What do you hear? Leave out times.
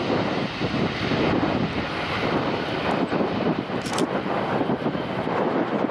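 Airbus A350-900's Rolls-Royce Trent XWB turbofans spooling up to takeoff thrust.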